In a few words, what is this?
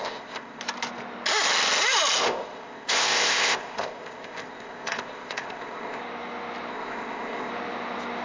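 impact wrench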